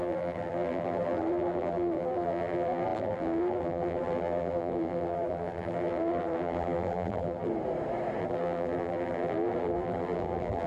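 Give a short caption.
Nissan Patrol's engine running hard as the truck works through deep mud, its revs rising and falling over and over.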